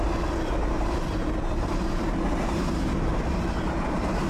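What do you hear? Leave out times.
Covered hopper cars of a freight grain train rolling past at speed: loud, steady rumble of steel wheels on rail with a regular clickety-clack and a steady hum underneath.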